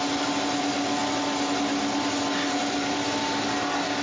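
Cosen CNC-430 bandsaw's carbide-tipped blade cutting through an 8-inch round bar of 304 stainless steel. The saw gives a steady hum with a constant low tone over an even hiss.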